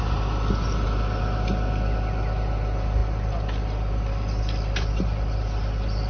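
An engine running steadily, a low even drone with a few short clicks over it.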